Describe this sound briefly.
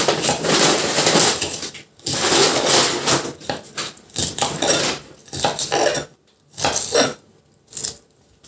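Kitchen knife slicing lettuce leaves on a wooden cutting board: crisp crunching cuts with the blade knocking on the board.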